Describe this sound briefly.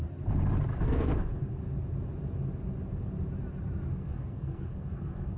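Steady engine and road rumble from inside the cabin of a Suzuki Ertiga driving slowly through traffic.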